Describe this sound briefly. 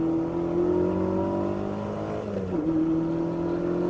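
Classic Ferrari V8 race car engine heard from inside the car, pulling hard with its pitch climbing.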